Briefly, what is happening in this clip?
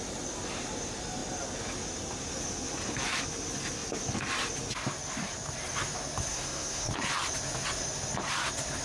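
Insects chirring steadily at a high pitch, with scattered clicks and several short rustles of handling.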